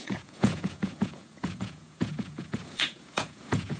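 Scattered light clicks and taps at an irregular pace, with a sharper, louder click about three seconds in and another just after it.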